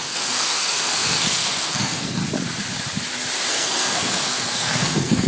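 Skis hissing over packed snow and wind rushing over the microphone as the filming skier glides downhill, a steady noise without a beat.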